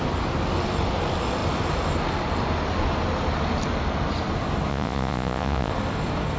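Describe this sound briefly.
Steady city road traffic, cars and other vehicles running past.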